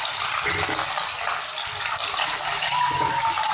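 Raw chicken pieces sizzling in hot oil in a steel karahi, a steady hiss with scattered crackles and pops, freshly added to the oil and starting to fry.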